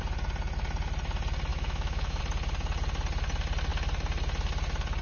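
Iseki NT540F tractor's diesel engine idling steadily, a rapid even chugging.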